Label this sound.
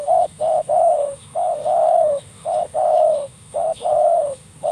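dove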